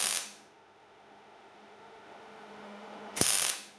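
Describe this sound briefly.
Welder tack-welding thin sheet steel.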